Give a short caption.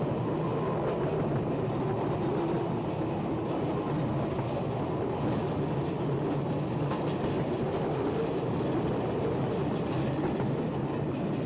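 Ffestiniog Railway's narrow-gauge gravity train freewheeling downhill, heard from an open wagon.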